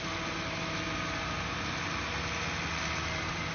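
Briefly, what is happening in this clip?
Massey Ferguson 7720S tractor driving a JF FCT1050 trailed forage harvester, chopping grass and blowing it into a trailer, with the engine and forager running as a steady loud drone.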